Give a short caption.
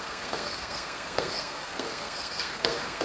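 Chalk writing on a blackboard: irregular sharp taps as each stroke starts, with short scratches between them.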